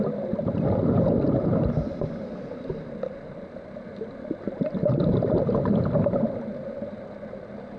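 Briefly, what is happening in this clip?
Scuba regulator breathing heard underwater.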